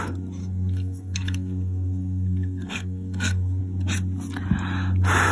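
Faber-Castell Polychromos coloured pencil scratching across hot-pressed watercolour paper in short strokes, with two longer strokes at the start and near the end.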